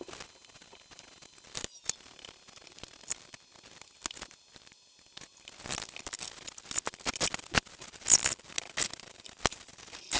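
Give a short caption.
A scraper blade scraping softened, alcohol-soaked glue residue off LCD glass.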